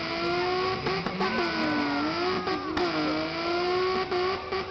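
Mazda MX-3's 1.8-litre V6 revving hard and held high while the car is bogged in deep mud, its pitch sagging and recovering a few times.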